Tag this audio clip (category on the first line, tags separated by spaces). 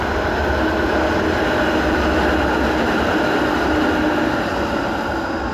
Soundscapes > Urban
Tram Drive-by field-recording